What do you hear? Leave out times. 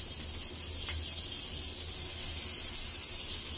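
Stuffed green chillies sizzling in a little mustard oil on a hot tawa over medium heat: a steady hiss, with a few faint taps as they are set down on the pan.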